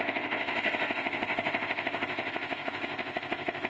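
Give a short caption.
Bernette Sew & Go 1 sewing machine running steadily with rapid, even stitching, sewing a zigzag picot edge at a short stitch length.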